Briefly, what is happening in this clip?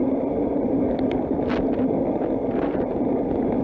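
Steady rumble of a bicycle in motion, tyres on the road and air rushing past, with scattered sharp clicks and rattles.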